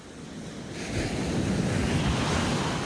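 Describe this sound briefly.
Small sea waves breaking and washing up a sandy beach.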